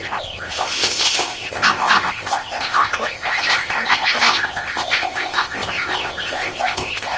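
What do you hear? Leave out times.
A flock of chickens clucking and calling over one another as they crowd round to be fed.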